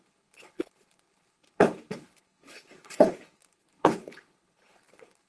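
Plastic water bottle, partly filled, flipped and landing on a carpeted floor: three sharp thuds about a second apart, starting about one and a half seconds in.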